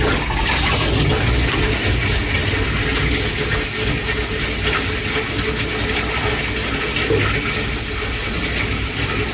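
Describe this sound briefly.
Kitchen tap running a thin stream into a stainless steel sink, with a few short splashes and knocks as a fish is rinsed and handled under the water.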